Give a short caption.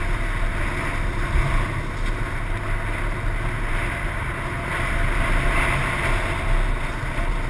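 Dirt bike engine running while riding over rough ground, with wind noise.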